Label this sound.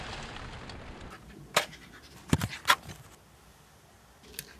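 water, food handling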